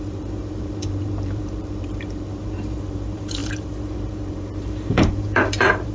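Red wine vinegar tipped from a small measuring glass into a saucepan of brown sugar, a brief faint splash about three and a half seconds in, over a low steady hum. Near the end, several sharp knocks, much louder than the pour.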